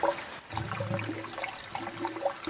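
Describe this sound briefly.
Water gurgling and pouring through pipes in uneven surges.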